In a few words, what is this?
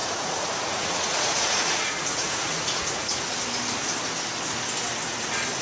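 rain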